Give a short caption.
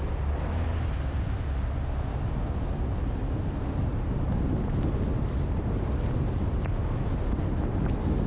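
Wind rushing over a car-mounted camera's microphone along with the hiss of tyres on a wet, slushy road as the car drives.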